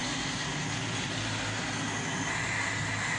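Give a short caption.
Blowtorch running with a steady roar as it is played over a slaughtered goat carcass to singe off the hair.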